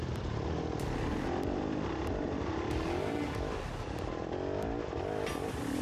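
Trail motorcycle engine running, its pitch rising and falling again and again as the throttle is opened and closed.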